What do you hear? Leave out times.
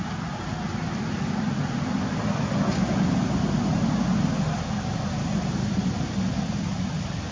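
A motor vehicle passing on a road.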